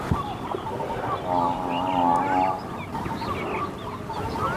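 Small birds chirping, with a chicken's drawn-out, wavering call lasting about a second near the middle.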